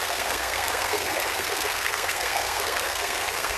Genappe, Belgique - Ry d'Hez river
The Ry d'Hez river, flowing in a very bucolic landcape.